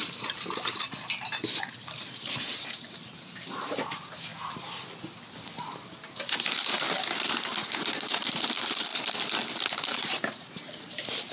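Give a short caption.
A small dog lapping at a steel water bowl with rapid wet clicks.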